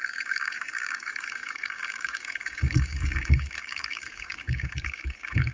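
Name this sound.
water pour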